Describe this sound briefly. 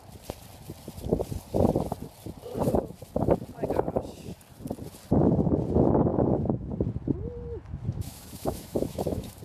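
Wind buffeting the phone's microphone in irregular gusts.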